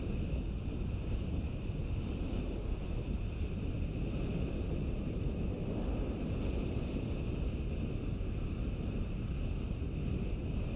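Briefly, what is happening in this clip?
Steady rumbling wind noise buffeting a GoPro Hero 4's microphone as a bicycle coasts fast downhill.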